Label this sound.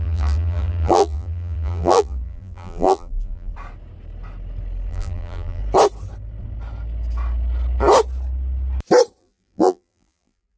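dog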